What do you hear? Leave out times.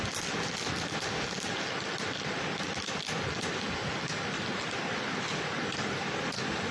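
Foil wrapper of a chocolate bar crinkling as it is handled.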